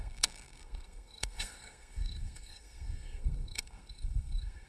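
A cricket chirping steadily, a short high chirp repeating a little more than twice a second. A few sharp clicks and low rumbles of handling noise come through over it.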